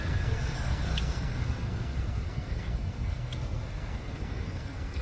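Street traffic: cars and motorbikes passing close by, a steady low rumble.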